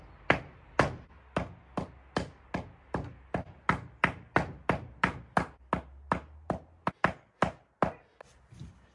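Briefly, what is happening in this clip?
A hammer striking the wooden boards of a raised garden bed: one lone knock.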